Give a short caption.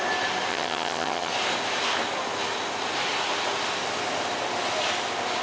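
Steady mechanical noise of heavy construction machinery at a steel-frame building site.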